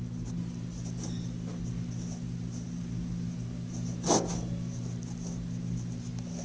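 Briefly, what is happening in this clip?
Hands working slime close to the phone's microphone: scattered small clicks and crackles over a steady low hum. Three sharper clicks stand out.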